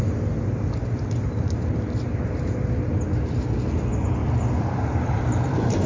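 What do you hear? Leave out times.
Low, steady motor-like hum made of several held low pitches that drift slowly.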